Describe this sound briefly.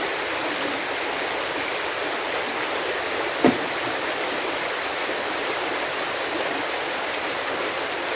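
Shallow, rocky river flowing: a steady rush of running water over stones.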